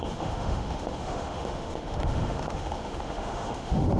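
Steady rain with scattered drops ticking at irregular intervals. Near the end a gust of wind buffets the microphone with a sudden loud rumble.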